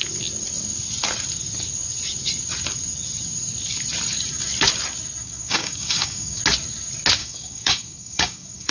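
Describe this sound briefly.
Insects chirring steadily in a high, even tone.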